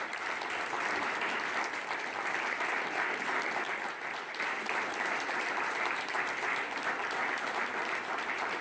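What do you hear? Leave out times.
Concert audience applauding.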